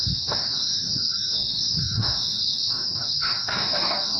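Pomeranian puppies play-fighting on a woven rug, with soft scuffling and rustling, a brief thump about two seconds in and a few short sounds near the end. A steady high-pitched drone runs underneath.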